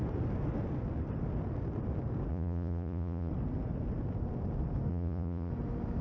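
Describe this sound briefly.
Thunder Roadster race car's engine at racing speed, heard onboard: its pitch climbs repeatedly as it pulls through the gears and drops back between climbs, over heavy wind and road noise.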